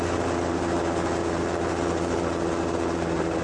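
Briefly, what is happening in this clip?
Osprey 2 amphibious seaplane's engine and propeller droning steadily in flight, heard from inside the cockpit.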